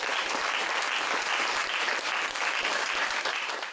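Audience applauding: many hands clapping steadily, fading out just before the end and cutting off abruptly.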